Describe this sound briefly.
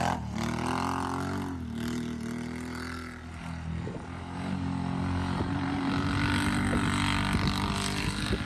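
2021 Can-Am Renegade XMR 1000 ATV's Rotax V-twin engine revving up and down again and again, its pitch rising and falling with each throttle burst as the plow-equipped quad spins and drifts on packed snow and ice.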